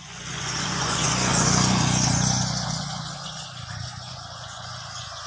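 A motor vehicle driving past, its engine and tyre noise swelling to loudest about two seconds in and then fading away.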